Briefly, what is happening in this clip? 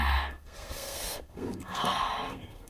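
Close-miked mouth sounds of eating chicken thukpa noodle soup: irregular slurps of noodles and broth off a spoon, and chewing.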